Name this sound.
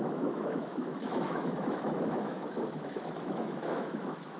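explosion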